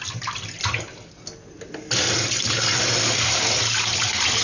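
A hand swishing a fish in a plastic basin of water in a steel sink, with small intermittent splashes. About two seconds in, the kitchen tap is turned on and water pours steadily into the basin to rinse the fermented fish.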